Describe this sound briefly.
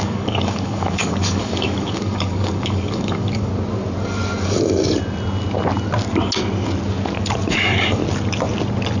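Close-up eating of pani puri: crisp, hollow fried puri shells crunching between the teeth with wet chewing, in irregular sharp crunches. A steady low hum runs underneath.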